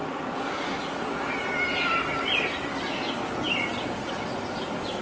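Siberian Huskies at play: a few short, faint, high-pitched whines and squeaks in the middle of the stretch as the puppy mouths at his father.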